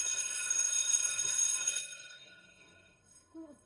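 School bell ringing loudly for about two seconds, then dying away: the bell for the end of the school day.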